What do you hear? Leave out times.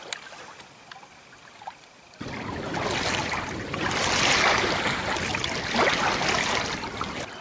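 Water and wind noise aboard a sailing yacht in a squall, with scattered clicks and knocks.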